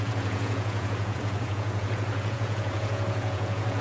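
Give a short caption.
Steady rushing-water ambience, like a flowing stream, with a low constant hum and a few faint held tones underneath.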